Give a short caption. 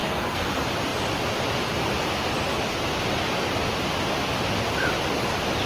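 Steady rushing of running water, such as a rain-forest stream or waterfall.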